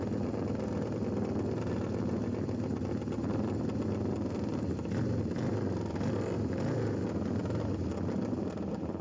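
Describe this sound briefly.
Several classic motorcycle engines idling steadily together, waiting to start.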